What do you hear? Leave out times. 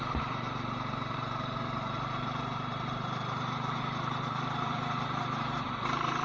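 Go-kart engine running at speed, its pitch rising and falling as it accelerates and slows through the corners, with a few sharp knocks and clatter along the way.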